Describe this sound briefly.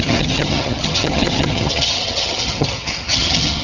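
Airsoft gunfire.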